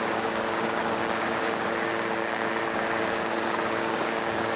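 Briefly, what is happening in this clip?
Steady, unchanging rotor noise from the aircraft carrying the camera: a constant hum of several fixed pitches over an even hiss.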